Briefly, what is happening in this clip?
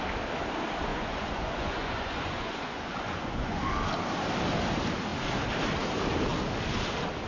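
Sea surf washing onto the beach, a steady rush of breaking waves, with wind buffeting the microphone.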